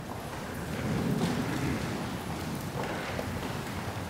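A congregation sitting down in wooden church pews: shuffling, rustling clothes and a few light knocks of wood. It swells about a second in, then thins out.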